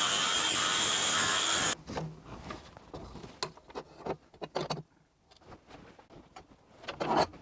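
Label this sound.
power tool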